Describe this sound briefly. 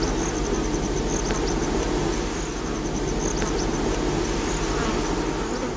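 Steady insect buzzing, with a high, rapid chirping that comes and goes.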